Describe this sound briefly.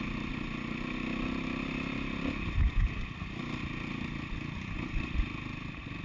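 SWM 300RS single-cylinder four-stroke dirt bike engine running at low trail speed, picking up revs now and then, with knocks and clatter from the bike jolting over rough ground.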